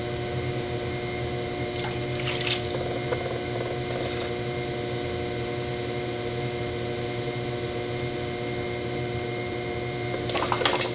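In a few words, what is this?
potter's wheel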